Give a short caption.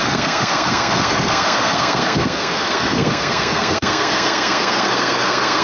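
Old Ford truck's engine idling steadily.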